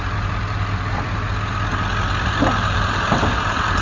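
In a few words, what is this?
truck engine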